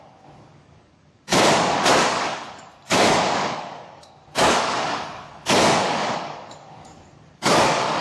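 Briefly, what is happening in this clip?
Springfield Armory XD(M) 4.5 pistol in 10mm being fired.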